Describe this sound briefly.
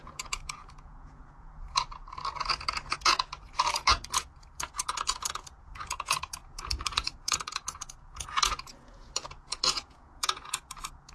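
Rapid, irregular clicking and light tapping of hand tools and small metal parts during bicycle pivot-bearing work.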